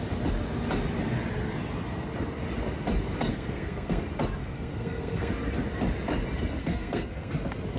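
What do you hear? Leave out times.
Kintetsu 2800 series electric train running, heard from inside the front car, its wheels clacking sharply over rail joints.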